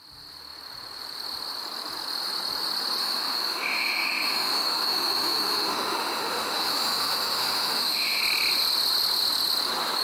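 Forest insects calling: a steady high-pitched drone over a broad hiss, with two short lower calls about three and a half and seven and a half seconds in. It fades in at the start and cuts off abruptly near the end.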